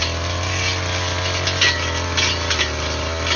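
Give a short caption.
Ogawa two-stroke petrol brush cutter running at working speed through thick grass and weeds. Its engine pitch wavers up and down as the cutting head loads and frees, with frequent ticks and snaps of stems being struck.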